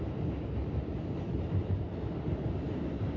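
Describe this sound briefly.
Running noise heard from inside an R142 subway car as it pulls out of the station: motor and wheel-on-rail rumble that grows steadily louder as the train picks up speed into the tunnel.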